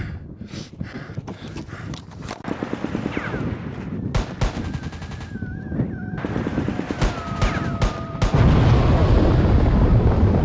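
Gunfire: scattered shots and fast bursts of rapid fire, with two brief whistling tones in the middle, then a loud, sustained rush of noise for the last few seconds.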